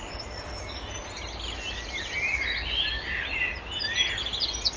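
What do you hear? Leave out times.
Several wild songbirds singing and calling among the trees, a steady mix of short chirps and whistles.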